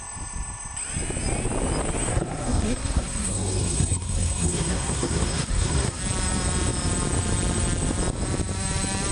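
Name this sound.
drone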